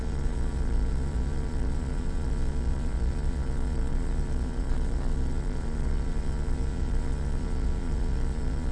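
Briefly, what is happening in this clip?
Steady electrical mains hum: a low drone with a ladder of higher steady tones above it, unchanging throughout.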